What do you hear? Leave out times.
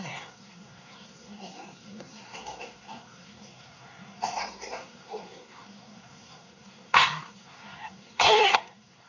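Water running into a bathtub in the background, a steady hiss.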